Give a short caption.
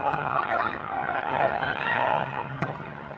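Several voices shouting and calling out over one another during a football match.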